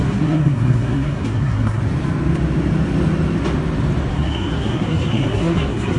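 Steady low rumble of road traffic, with no clear rhythm or sudden events.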